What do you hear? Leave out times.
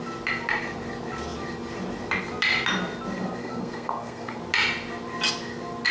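Wooden rolling pin rolling out peanut butter dough on a countertop.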